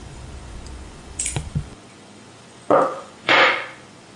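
Small ring-shaped rifle kit parts, an aft support and its cover, handled with a few faint clicks, then set down on a tabletop with two sharp knocks about half a second apart, the second louder.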